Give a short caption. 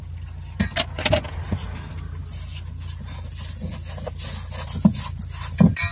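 Hands mixing a wet seed-and-flour dough in a stainless steel bowl.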